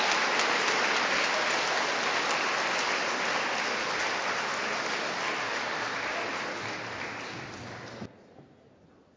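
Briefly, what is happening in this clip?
A large audience clapping steadily in a hall.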